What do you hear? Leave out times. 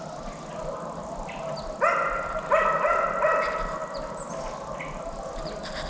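Deer-hunting hounds barking.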